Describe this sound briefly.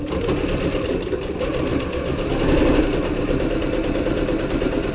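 Domestic electric sewing machine running steadily, stitching a seam through two layers of fabric.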